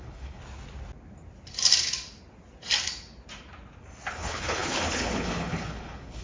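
Small objects being handled on a tabletop: two short scrapes about one and a half and two and a half seconds in, then a steady soft rustle through the rest.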